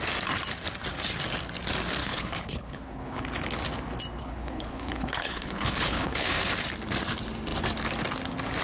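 Plastic zip-lock bag crinkling while metal trigger-kit parts (trigger wheel, plate and bolts) clink against each other and the concrete floor as they are set down, with many sharp, irregular clicks.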